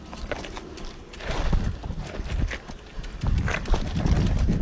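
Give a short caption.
A mountain bike being walked down a rocky trail: footsteps and the bike knocking and rattling over rock, with a low rumble of handling on the helmet-mounted microphone.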